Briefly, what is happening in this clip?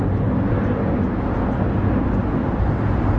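Boeing 777-300ER's GE90 turbofan engines running at taxi thrust as the jet rolls along the taxiway, a steady rushing noise.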